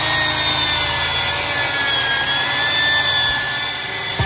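Angle grinder with a wire wheel running steadily against the rusty metal floor pan of a VW bus, stripping rust with a steady whine. A few low thumps come near the end.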